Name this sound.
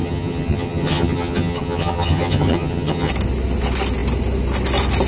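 socket wrench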